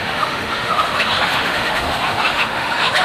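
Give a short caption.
A large flock of domestic chickens clucking and squawking continuously, with a rooster crowing now and then.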